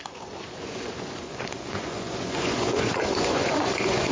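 A man chewing a bite of soft pancake taco filled with whipped cream and strawberries: irregular wet clicks and smacks of the mouth, starting faint and getting steadily louder.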